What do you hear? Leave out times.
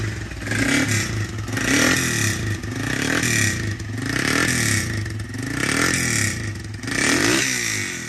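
Motorcycle single-cylinder engine running loud through a free-flowing tin 'toruna' exhaust.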